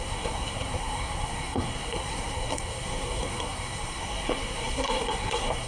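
Plastic clips and trim of a 2014 Jeep Cherokee's front bumper cover clicking and snapping as they are pried with a screwdriver and pulled by hand. One click comes about two seconds in, then a quick cluster of sharper snaps near the end.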